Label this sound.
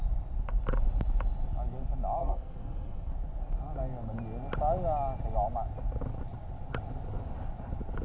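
scooter ride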